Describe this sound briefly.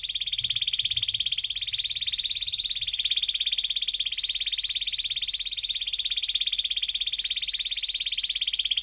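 Domestic canary singing.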